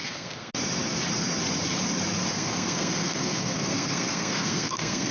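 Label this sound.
ambient noise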